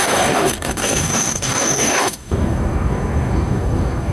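Tent zipper being pulled open in three quick strokes, each a rasping zip, stopping about two and a half seconds in.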